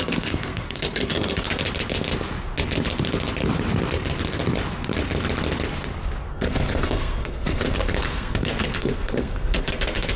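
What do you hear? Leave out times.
Sustained blank gunfire from rifles and machine guns in a staged battle: rapid overlapping bursts and single shots, with brief lulls between flurries.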